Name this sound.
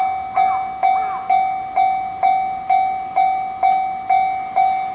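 crossing bell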